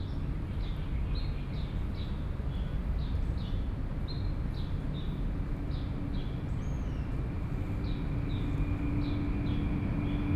MRT train
Binaural recordings
Sony PCM D100+ Soundman OKM II
Taipei City, Taiwan